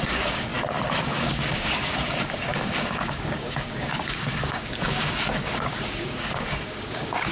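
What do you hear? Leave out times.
Dry flour mixture with cherries and white chocolate bits being stirred in a plastic bowl: irregular scraping and light clicks against the bowl, with a few louder knocks.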